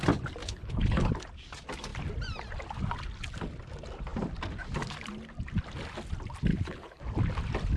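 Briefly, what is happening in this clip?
Water slapping and splashing against the side of a small wooden boat on choppy water, with wind buffeting the microphone as a gusting rumble. Scattered knocks and clicks come from gear being handled in the boat.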